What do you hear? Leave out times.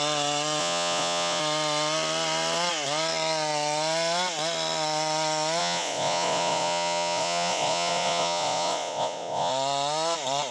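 Two-stroke chainsaw revving up and running at high speed while ripping lengthwise along a sengon (albizia) log to cut planks.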